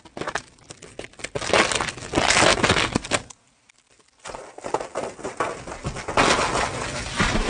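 Foil trading-card pack wrappers being torn open and crinkled in two spells, the first loudest about two and a half seconds in, the second running from about halfway to the end.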